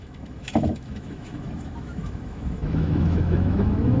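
A single knock about a second in, then the boat's engine comes in at about three seconds, running steadily with a brief rise and fall in pitch.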